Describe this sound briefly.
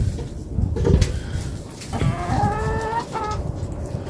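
Chickens clucking.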